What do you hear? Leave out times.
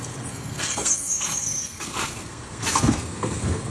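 Automated side-loader garbage truck working a curbside cart: the engine and hydraulics run steadily.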